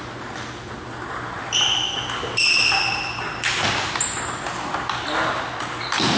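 Table tennis rally: the ball clicking off the rackets and the table, with two short squeaks of shoes on the hardwood gym floor about one and a half and two and a half seconds in, and a louder thump near the end.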